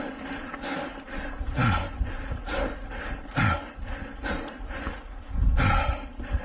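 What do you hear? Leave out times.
A cross-country mountain bike racer breathing hard under race effort.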